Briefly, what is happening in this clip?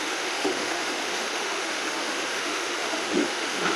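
Steady rain falling, an even hiss, with a few sharper drop taps scattered through it.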